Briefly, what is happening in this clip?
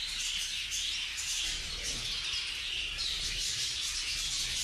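A large colony of budgerigars chattering continuously, a dense mass of many overlapping high chirps and warbles.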